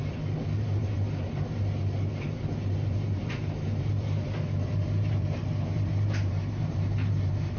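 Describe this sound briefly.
Steady low hum with a few faint clicks and taps.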